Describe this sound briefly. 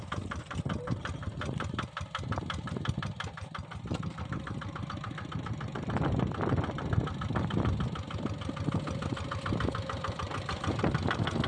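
Kubota RD 65 DI-1S single-cylinder diesel engine of a Quick Impala hand tractor running under load while plowing a muddy rice paddy, with a rapid, even pulse of firing strokes.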